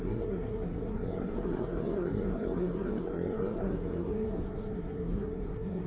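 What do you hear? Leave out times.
Yamaha Y15ZR's 150 cc single-cylinder four-stroke engine running through an aftermarket YYPang exhaust while riding, its note rising and falling several times with the throttle.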